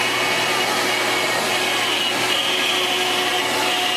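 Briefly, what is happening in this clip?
Home-built CNC router's spindle running steadily while its bit cuts circles in an MDF sheet, a high whine over cutting noise, with a fainter tone from the axis motors rising and falling again and again as the gantry traces the curves.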